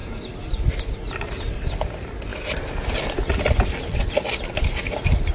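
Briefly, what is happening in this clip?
Steel pliers clicking and scraping against a lure's treble hooks while they are worked loose from a snakehead's mouth, over low handling rumble.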